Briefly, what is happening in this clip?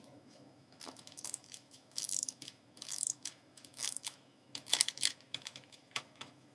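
Plastic film wrapper being peeled and torn off a Zuru Mini Brands capsule ball.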